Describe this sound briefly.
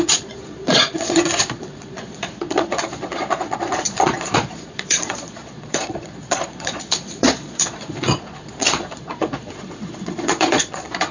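Screwdriver and hands working on a metal light fitting housing as it is taken apart: irregular clicks, scrapes and light knocks of metal on metal.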